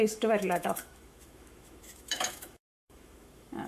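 Speech for about a second, then one short clatter of beetroot pieces dropped into a stainless steel saucepan a little after two seconds in, followed by a brief total dropout before the talking resumes.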